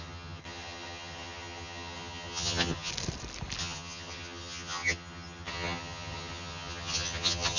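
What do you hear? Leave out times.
Car tyre rolling slowly over plastic toys, crushing them with many sharp cracks and crunches over a low, steady engine rumble.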